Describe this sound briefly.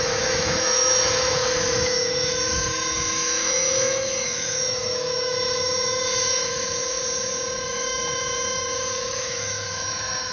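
A 450-size electric RC helicopter hovering and flying low. Its motor and gears give a steady high whine over the rotor, and the pitch wavers slightly.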